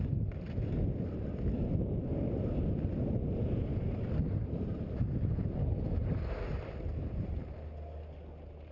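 Wind rushing over the action camera's microphone while sliding fast down a groomed snow slope, with the scrape of sliding on packed snow underneath. It eases near the end as the slide slows at the lift.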